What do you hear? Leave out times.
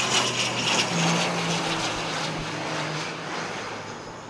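ATR 72-600 turboprop airliner flying past low on final approach, its two Pratt & Whitney PW127M engines and propellers droning.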